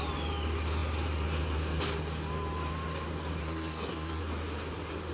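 Steady low mechanical hum of a running fairground ghost-train ride, with a few faint high squeals and one sharp click about two seconds in.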